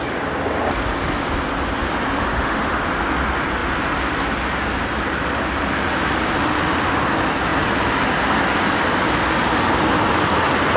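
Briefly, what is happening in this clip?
Traffic on a city street.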